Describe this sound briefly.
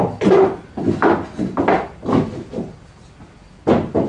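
Wooden pieces knocking and clattering as they are handled.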